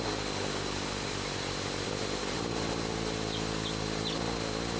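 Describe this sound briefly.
Hummingbird wings humming as several birds hover at a feeder.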